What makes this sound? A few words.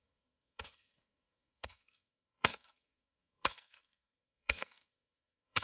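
chopping tool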